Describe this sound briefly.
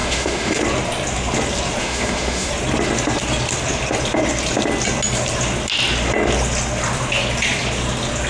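A person eating by hand and chewing.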